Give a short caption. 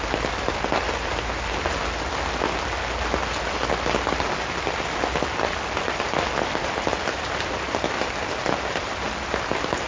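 Steady rain pattering on a surface, a dense mass of small drop ticks without let-up.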